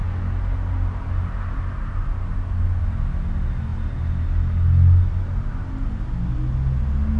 Utena, Lithuania, in empty tube
small omni mics in an empty tube..resonances of the near traffic.